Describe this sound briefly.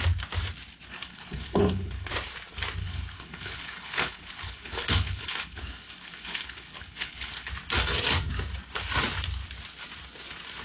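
Plastic courier mailer being cut with a knife and torn off a cardboard box, with irregular crinkling and rustling of the plastic and a few dull knocks of the box being handled.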